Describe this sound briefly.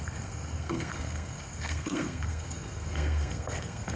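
Two wooden spatulas stirring and tossing alugbati greens, squash and string beans in a simmering pan, with several sharp knocks of wood against the pan over a low steady hum.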